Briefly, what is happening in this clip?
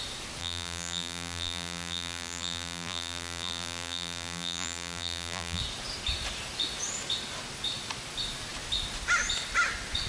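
Outdoor ambience with birds.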